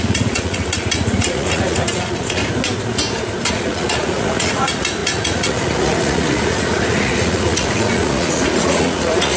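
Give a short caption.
Metal spatula scraping and clacking against a large flat metal griddle as beef liver and tomato masala are stirred and pushed together, over the sizzle of frying.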